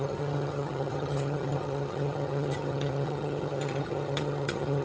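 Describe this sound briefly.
Steady low mechanical hum with a few faint clicks, broken by three brief dropouts to silence where the recording cuts.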